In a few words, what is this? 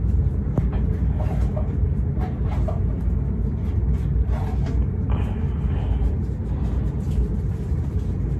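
room tone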